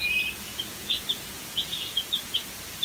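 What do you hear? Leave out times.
Young chicks peeping faintly.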